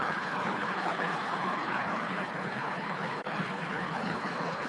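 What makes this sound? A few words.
car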